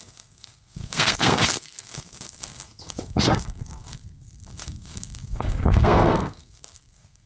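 Fabric rustling and handling noise close to the phone's microphone, as a blanket and clothing are shifted, in three short bursts about a second and a half, three and five and a half seconds in.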